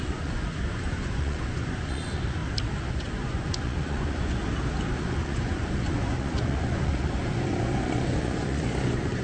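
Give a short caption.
Steady road traffic going by.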